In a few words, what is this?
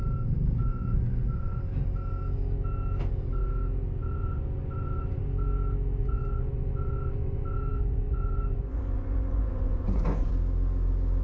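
backup alarm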